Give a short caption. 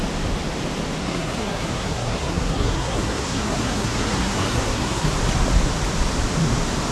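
Steady rushing outdoor noise with a low, uneven rumble underneath.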